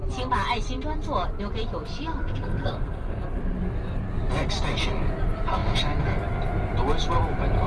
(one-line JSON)
{"title": "Xuhui District, Shanghai - Line 1 (Shanghai Metro)", "date": "2013-12-03 14:33:00", "description": "from Xujiahui station to Changshu Road station, Walking through the subway station, Binaural recording, Zoom H6+ Soundman OKM II", "latitude": "31.21", "longitude": "121.44", "altitude": "7", "timezone": "Asia/Shanghai"}